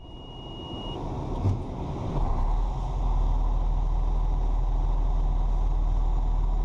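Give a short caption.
Clicks and knocks of gear and doors as the crew climbs into a fire truck's cab.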